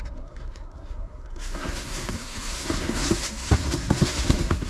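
Rummaging through a discarded bag in a dumpster: rustling with irregular light knocks and clicks of objects being handled, starting about one and a half seconds in.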